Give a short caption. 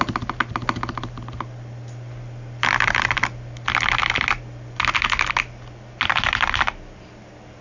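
Leaven K620 mechanical keyboard, with lubed and filmed KTT Wine Red linear switches, PBT Cherry-profile keycaps and tape and foam mods, being typed on in bursts of fast keystrokes.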